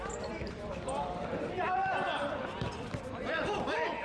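Players calling out to each other across a football court in several short shouts, with a few sharp thuds of the ball being kicked, the clearest near the end of the second half.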